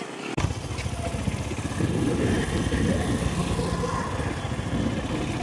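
Motorcycle running on the move: a steady low engine and road rumble that comes in about half a second in.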